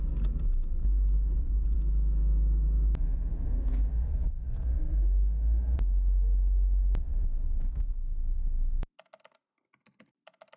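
Car cabin noise while driving: a loud, deep rumble of engine and road, with a few sharp clicks. It cuts off suddenly about eight and a half seconds in, leaving faint, quick ticking.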